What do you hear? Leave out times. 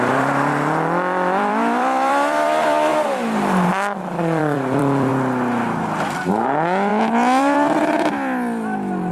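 Rally car engines revving hard on snow stages, the note climbing and dropping over and over with throttle and gear changes.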